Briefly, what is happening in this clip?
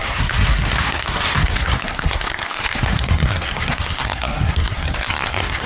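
Rain falling on a fabric umbrella held just above the microphone: a dense, irregular stream of small taps.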